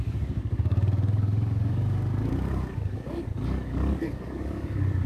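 A vehicle engine running steadily while under way, with a few clattering knocks about halfway through.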